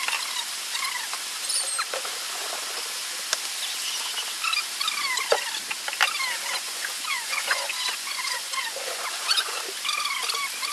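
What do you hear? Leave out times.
Water being poured and splashing into plastic containers, with many quick, high little gurgling chirps.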